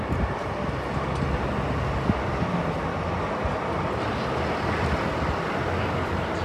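Steady outdoor noise of a distant crowd and street, with a low steady hum that grows stronger in the second half.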